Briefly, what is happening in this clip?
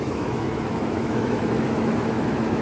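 School bus engine idling steadily, a continuous low hum.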